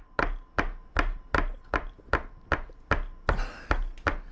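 Fists gripping a fork and knife upright, knocking on a tabletop in a steady beat of about two and a half knocks a second, with a brief pause near the end.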